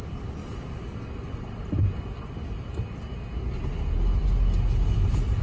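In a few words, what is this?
car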